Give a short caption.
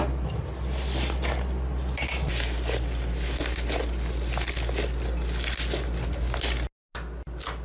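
Hands squeezing and kneading slime, with soft crackles and occasional sharp clicks.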